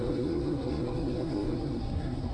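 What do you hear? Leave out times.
Infiniti sedan's V6 engine heard from inside the cabin at highway speed.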